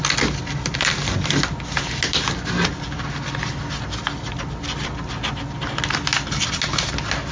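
A sheet of printer paper being handled and refolded into an origami boat: irregular paper crinkles and crisp ticks as the folded sides are pulled out, the sharpest about a half and two seconds in.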